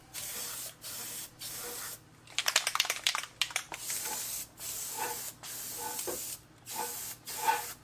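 Aerosol can of Rust-Oleum Universal black paint and primer spraying in a series of short hissing bursts with brief pauses between.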